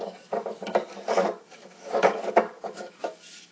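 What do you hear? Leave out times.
Hard plastic pieces of a TV base stand clattering and scraping against each other as they are handled and fitted together, in three bouts.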